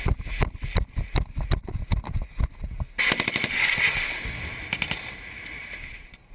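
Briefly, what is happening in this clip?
Dense, irregular small-arms gunfire in a firefight.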